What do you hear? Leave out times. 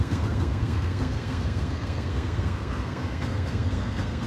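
Double-stack intermodal well cars rolling past.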